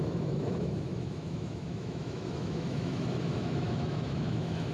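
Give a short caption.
Car wash dryer blowers blowing air over the car, heard from inside the cabin: a loud, steady rush of air with a deep hum.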